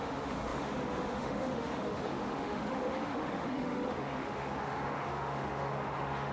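Tram running away across a junction on its rails, amid steady street traffic noise with a continuous low hum that grows stronger in the second half.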